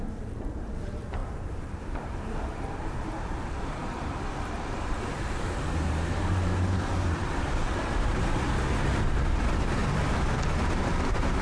Aus der Serie "Immobilien & Verbrechen". Gedämpfte Atmosphäre im Luxushotel: der diskrete Sound der Bourgeoisie.
Keywords: Gentrifizierung, St. Pauli, Brauereiquartier
Hamburg, Germany, 31 October 2009